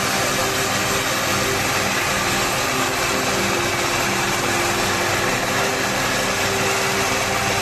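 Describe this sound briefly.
A machine engine running steadily, with a continuous noisy whir over it and no let-up.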